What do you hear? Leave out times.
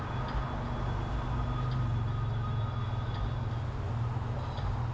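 Car driving on a city road.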